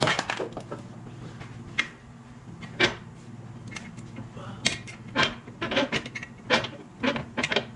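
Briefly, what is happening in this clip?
Irregular metallic clicks, taps and clanks of pliers and steel pins being worked at the mounts of a snow plow's hydraulic lift cylinder as it is disconnected, over a steady low hum.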